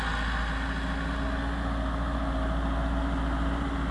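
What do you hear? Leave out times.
Diesel engine of a Merlo 37.10 telehandler running, its revs rising and falling as the machine drives and works.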